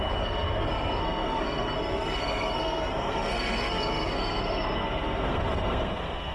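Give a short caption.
A GB Railfreight Class 66 diesel locomotive's two-stroke V12 engine runs steadily as it hauls a passenger train through the station.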